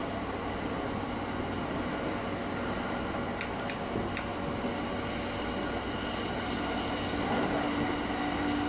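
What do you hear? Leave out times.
Electric commuter train running at speed, heard from inside the car: a steady rumble of wheels on rail with a few clicks over the rail joints.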